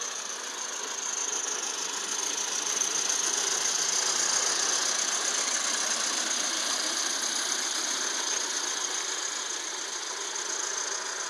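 Accucraft Emma live-steam garden-scale locomotive running along the track, steam exhaust and wheels on the rails sounding continuously with a steady hiss, growing louder to a peak about four seconds in as it passes close, then fading.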